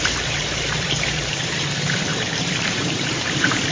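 Shallow water trickling steadily over rounded river rocks in a lined backyard stream.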